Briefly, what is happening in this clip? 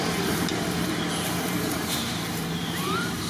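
Steady low engine hum, with two faint short rising chirps and two light clicks.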